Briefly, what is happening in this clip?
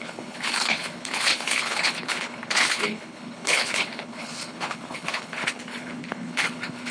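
A sheet of paper crinkling and crackling in irregular bursts as a puppy bites and tugs at it, over a faint steady hum.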